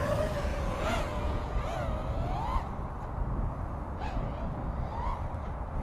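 FPV quadcopter's motors and propellers whining in flight, the pitch rising and falling as the throttle changes, over a low wind rumble on the microphone.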